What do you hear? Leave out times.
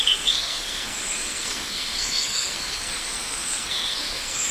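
Small birds chirping, many short high calls and quick trills scattered throughout, over a faint steady hiss.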